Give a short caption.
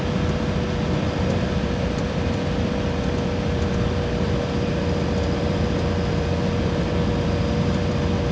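Iveco Crossway Line bus under way at a steady pace: its engine runs with a low rumble, a constant whine and road hiss, with no gear changes or stops.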